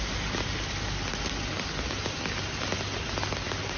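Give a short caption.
Heavy rain falling steadily on a wet road.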